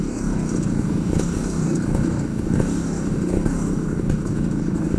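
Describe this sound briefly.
Trials motorcycle engine idling with repeated throttle blips.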